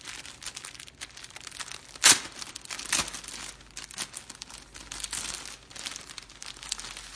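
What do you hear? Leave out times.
Clear plastic garment bag crinkling and rustling as it is handled and pulled open.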